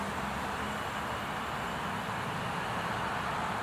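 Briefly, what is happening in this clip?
Steady roar of road traffic.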